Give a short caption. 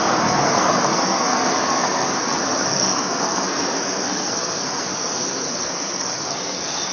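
Distant, steady roar of a climbing Embraer regional jet's twin turbofan engines after takeoff.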